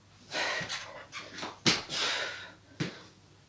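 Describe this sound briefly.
A person breathing.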